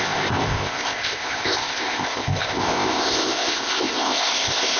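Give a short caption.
River water splashing and sloshing as African elephants wade and shove through it, with a few brief low voice-like sounds.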